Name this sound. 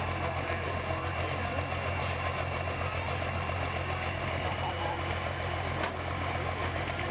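truck engine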